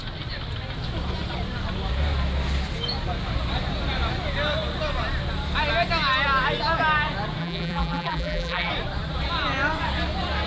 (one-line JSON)
{"title": "Yumin St., North Dist., Tainan City - In the Market", "date": "2017-02-18 10:45:00", "description": "Outdoor market, Traffic sound, Sellers selling sound", "latitude": "23.00", "longitude": "120.20", "altitude": "14", "timezone": "Asia/Taipei"}